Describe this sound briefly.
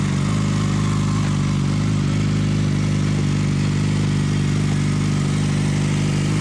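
Yamaha YZF-R6 inline-four engine with a GYTR slip-on exhaust idling steadily.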